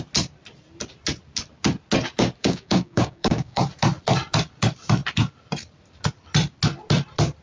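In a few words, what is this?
knife chopping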